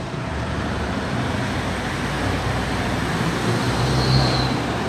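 A motor vehicle passing on the road: engine and tyre noise builds to a peak about four seconds in, then eases off.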